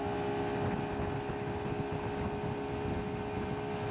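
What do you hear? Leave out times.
150-horsepower outboard motor pushing the boat up to speed.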